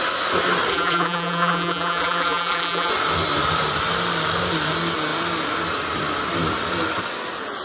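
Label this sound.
electric chainsaw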